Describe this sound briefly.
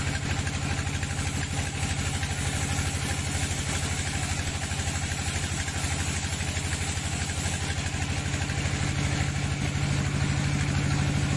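Sawmill band saw running and ripping lengthwise through a wooden slab: a steady low drone from the machine's drive under the even noise of the blade cutting the wood.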